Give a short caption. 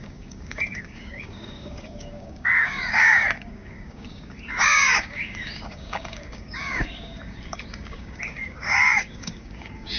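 A flock of house crows cawing.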